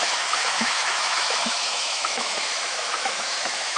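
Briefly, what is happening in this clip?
Steady hissing fizz from flotation froth in a plastic bucket collapsing under water from a hand sprayer.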